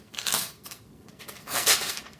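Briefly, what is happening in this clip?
Wrapping paper being torn off a present by hand: a string of short, irregular rips.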